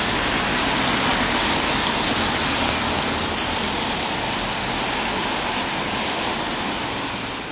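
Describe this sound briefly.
Cars driving through an intersection close by.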